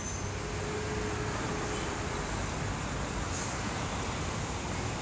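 Steady din of city road traffic, cars and buses running along the avenue below.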